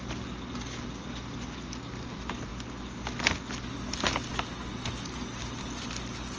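Chipmunk foraging on a crumpled plastic bag: scattered light crackles and clicks of the plastic, a few sharper ones around the middle, over a steady low hum.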